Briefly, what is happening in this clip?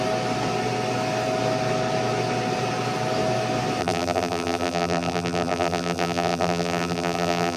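Laser cutter running while it cuts a Kydex sheet: a steady machine hum with a thin, even whine.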